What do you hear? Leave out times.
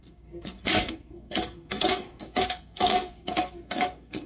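A short rustle of handling.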